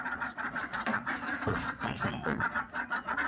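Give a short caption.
Chickens clucking amid a busy chatter of small birds.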